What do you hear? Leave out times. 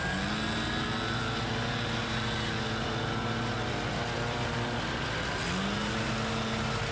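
Gas backpack leaf blowers running at full throttle, their engine pitch rising and falling as they are revved up and down, over the steady drone of a truck-mounted leaf vacuum.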